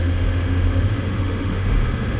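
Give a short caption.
CAT 345C UHD excavator's diesel engine and hydraulics running under load, heard from inside the cab, a steady low drone that swells and eases as the boom and shear move.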